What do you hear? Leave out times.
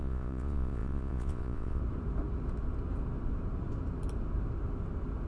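A few short, sharp computer-mouse clicks.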